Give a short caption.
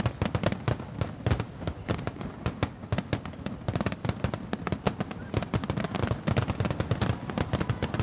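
Aerial fireworks shells bursting in rapid succession with dense crackling.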